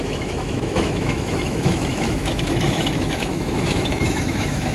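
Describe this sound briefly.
An engine running steadily, with many small clicks and knocks over it.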